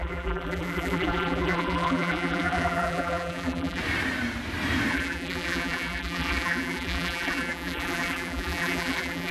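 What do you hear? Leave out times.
An Intercity train hauled by a red electric locomotive passing through at speed. A few tones fall in pitch as the locomotive goes by.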